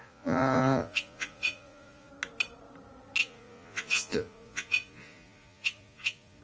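Small plastic scroll-wheel button on a battery charger clicking, about fifteen sharp clicks at an uneven pace as it is rolled and pressed through a settings menu. A short hummed 'mm' from a man comes about half a second in.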